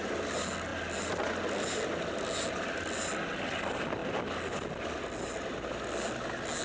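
Boat's outboard motor running steadily with a low hum at trolling speed, under the rushing noise of wind and choppy water, with short hissing gusts coming and going.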